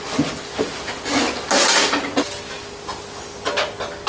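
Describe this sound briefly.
Cabinet panels of a Peavey XR-1200 powered mixing console being handled and lifted off.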